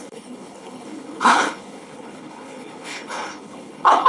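Non-speech vocal sounds: a sharp gasp about one and a half seconds in, a couple of faint breaths, then a quick string of about five short vocal cries near the end.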